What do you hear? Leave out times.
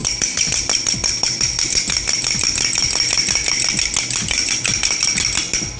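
A fork beating an egg in a small glass bowl: rapid, steady clinking of the tines against the glass.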